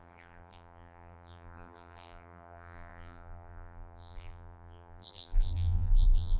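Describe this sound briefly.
Small wild birds chirping, many short, high-pitched calls coming one after another.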